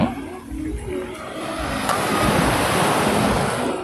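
Sea surf washing onto a sandy beach: a steady rush that swells about a second in and holds. A single brief click sounds about two seconds in.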